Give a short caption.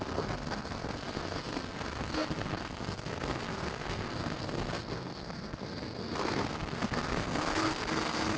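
Engines of RC racing power boats running with a steady high whine.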